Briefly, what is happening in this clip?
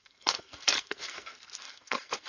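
Yellow packing tape being cut and ripped off bubble-wrapped parcels, with the bubble wrap crinkling: irregular spurts of tearing and rustling with short pauses between them.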